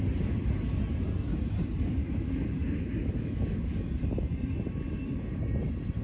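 Double-stack intermodal container train rolling past: a steady rumble of steel wheels on the rails, with a few faint knocks from the cars in the second half.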